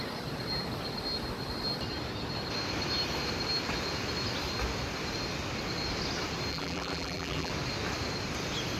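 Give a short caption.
Steady rushing of river water, with a thin, steady high tone running above it.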